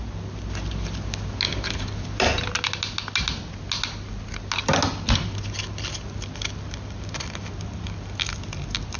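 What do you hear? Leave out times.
Fingers handling and pressing glitter foam (foamiran) petals as they are glued together in a ring. Faint, scattered scratchy rustles and small clicks, with a few louder clicks.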